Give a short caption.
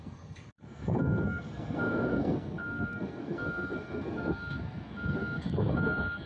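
Motor grader's diesel engine running under load while it reverses.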